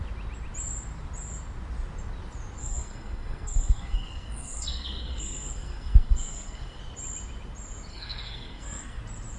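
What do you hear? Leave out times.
Several songbirds singing: one bird repeats a high thin note over and over, while others add short chirping phrases. Under them is a steady low rumble, with a few brief low thumps.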